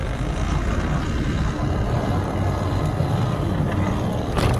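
Steady low rumble of a vehicle on the move, with a short sharp knock near the end.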